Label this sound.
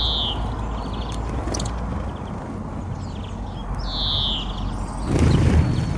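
songbird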